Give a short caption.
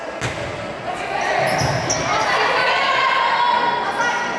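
Volleyball rally in an echoing gym.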